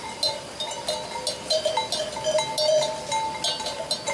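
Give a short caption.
Several sheep bells clanking unevenly and without a break, their rings overlapping at two or three pitches.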